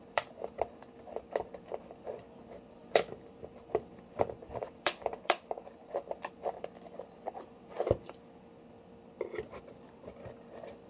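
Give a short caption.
Serrated steel knife blade scraping and clicking irregularly against a large pearl oyster's shell as it is worked in between the valves to cut the adductor muscle (the "tendon"), which is hard to cut.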